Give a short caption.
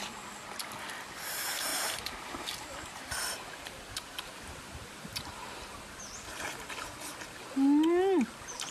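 Two dogs eating cooked goose eggs from a woven tray, with scattered small clicks of chewing and licking.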